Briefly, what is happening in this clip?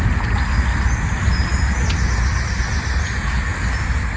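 Steady outdoor background noise beside a flowing river, with a low rumble and faint bird chirps now and then.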